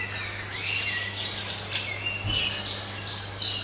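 Small songbirds chirping and singing, with short repeated notes and trills, over a steady low hum. A brief soft thump about two and a half seconds in.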